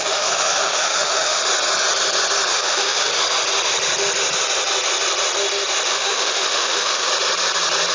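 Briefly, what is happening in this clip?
Continuous radio static from a handheld spirit box sweeping through stations, with faint low humming tones that come and go beneath it, which the ghost hunters take for a spirit humming.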